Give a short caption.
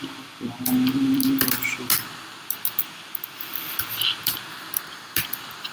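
Typing on a computer keyboard: irregular bursts of key clicks with short pauses between them.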